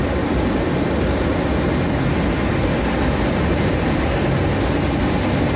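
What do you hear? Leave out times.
Ocean surf breaking on a sandy beach, a steady rushing noise of many waves at once with no single wave standing out.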